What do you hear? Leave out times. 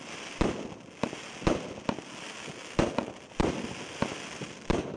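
A 100-shot, 1.25-inch consumer fireworks cake firing.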